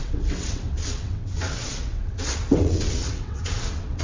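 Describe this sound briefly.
Broom bristles sweeping stair steps.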